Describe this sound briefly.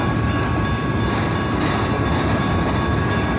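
Freight train of enclosed autorack cars rolling past, a steady rumble of steel wheels on rail with scattered clicks over the rail joints and a thin, steady squeal from the wheels.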